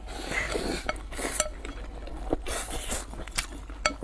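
Wooden chopsticks clicking and scraping against a ceramic bowl many times, with a couple of noisy slurps of noodles eaten straight from the bowl's rim.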